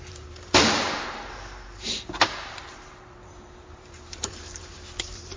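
Sharp metal snaps and clicks from a valve spring and its keepers being worked with a tube-type keeper tool on a V8 cylinder head. The loudest is a sudden crack about half a second in, followed by a few lighter clicks; that crack fits half-seated valve keepers letting go so that the parts fly apart.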